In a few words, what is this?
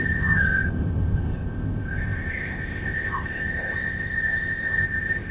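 whistle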